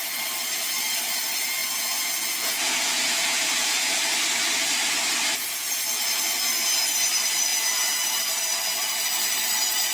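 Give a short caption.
Band sawmill running, its blade cutting lengthwise through a sonokeling (Indonesian rosewood) log as the carriage feeds it past.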